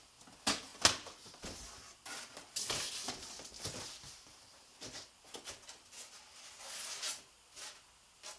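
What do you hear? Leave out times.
A large cardboard shipping box being unpacked: plastic strapping bands cut and pulled off, cardboard flaps opened and packing rustled.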